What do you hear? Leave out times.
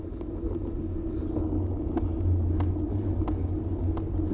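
Steady rumble of a road bike being ridden at speed, heard on a bike-mounted camera: wind on the microphone and tyres rolling over the path, with scattered small clicks and rattles from the bike.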